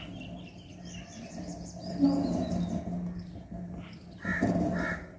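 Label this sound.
crow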